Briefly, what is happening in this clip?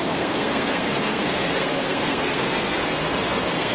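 Mixed freight train rolling past: a steady loud rumble and clatter of steel wheels on the rail as tank cars, covered hoppers and autoracks go by.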